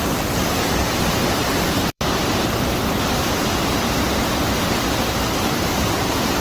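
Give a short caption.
Banias stream in spate after winter rains, its muddy water rushing in a steady, even torrent down a rocky cascade.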